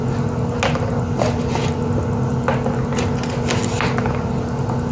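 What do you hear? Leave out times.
Scattered sharp clicks and light taps, about nine in all and irregularly spaced, as a dog noses at a small cardboard box and its handler works at it with her hands, over a faint steady hum.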